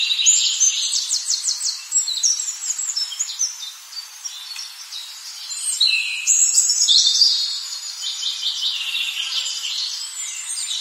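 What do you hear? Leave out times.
Birdsong.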